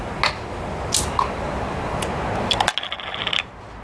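Cooking oil bottle and deep fryer being handled while topping up the oil: a few sharp clicks and taps over a steady background hiss. About three seconds in, the background briefly drops out, leaving a thin buzz.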